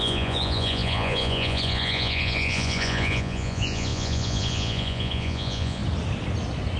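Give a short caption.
Woodland birds calling and singing.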